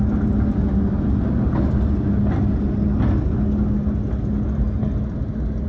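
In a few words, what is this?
diesel locomotive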